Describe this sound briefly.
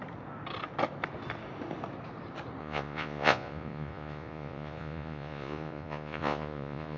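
Skateboard wheels rolling over concrete.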